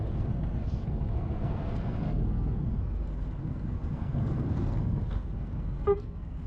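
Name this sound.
boat buzzer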